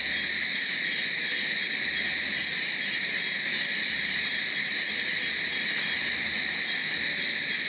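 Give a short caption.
Steady night chorus of crickets and other calling insects.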